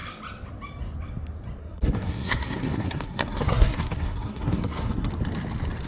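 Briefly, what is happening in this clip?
A few faint high chirps over quiet outdoor air.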